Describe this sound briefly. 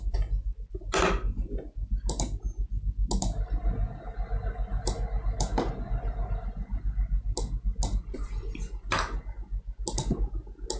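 Computer mouse clicks and keyboard keystrokes, irregular and sharp, over a faint low hum.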